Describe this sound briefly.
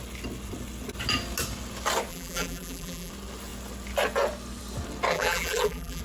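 A cooking utensil scraping and knocking against a skillet as diced onion is stirred into browning ground beef, with a low sizzle under it. The strokes come in uneven bursts.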